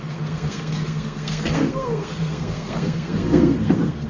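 Steady low hum under the movement of several people getting up from their seats, with a few short murmured words about one and a half and three and a half seconds in.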